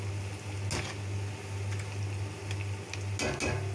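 Potato finger chips deep-frying in hot oil in a karahi, a soft steady sizzle under a low hum, with sharp clicks of a metal wire skimmer against the pan about a second in and twice in quick succession near the end.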